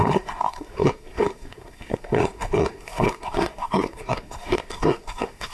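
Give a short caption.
Frozen ice balls being bitten and chewed: a dense, uneven run of sharp crunches and cracks.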